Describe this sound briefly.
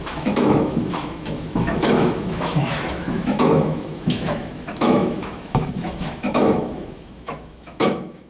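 Turret clock by J. Smith & Sons of Derby ticking steadily.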